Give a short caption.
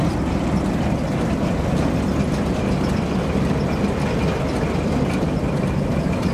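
A 1981 Massey Ferguson 850 combine running steadily, a loud continuous engine and machinery drone.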